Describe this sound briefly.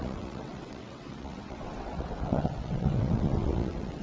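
Steady rain with a thunderclap.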